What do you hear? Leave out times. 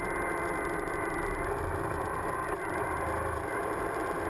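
Suzuki DL1000 V-Strom's V-twin engine running at a steady cruising pace, mixed with wind rush and road noise from riding.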